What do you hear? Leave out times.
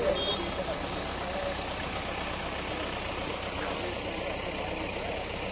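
Several people talking at once over a steady low hum, typical of roadside crowd chatter.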